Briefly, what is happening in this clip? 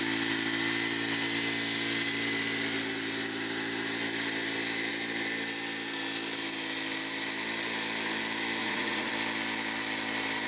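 Honda GX31 single-cylinder four-stroke petrol engine driving an RC tank chassis, running steadily at high revs.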